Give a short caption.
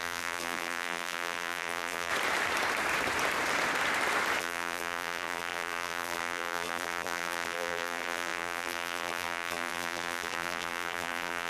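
Audience applauding.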